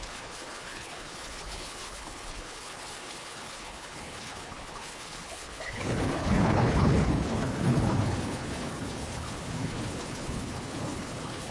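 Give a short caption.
Steady rain falling, with thunder.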